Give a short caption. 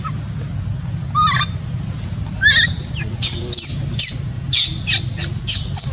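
Baby macaque screaming in distress while writhing on its back.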